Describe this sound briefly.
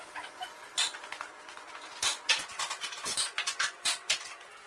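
Small metal parts of an EDgun Leshiy 2 air rifle's lever knocking and clicking as steel axles are fitted into them by hand.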